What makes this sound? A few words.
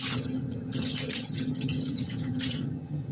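candy wrapper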